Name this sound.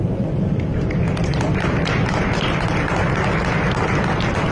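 applause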